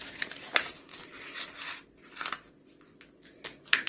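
A sheet of paper being folded and its crease pressed down by hand: scattered crackles and rustles of the paper, quieter in the middle, with a few sharper ones near the end.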